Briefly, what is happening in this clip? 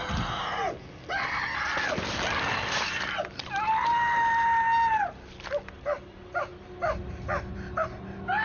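A person screaming in agony.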